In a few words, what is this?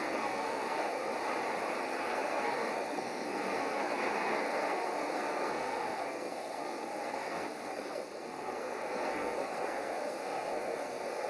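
wind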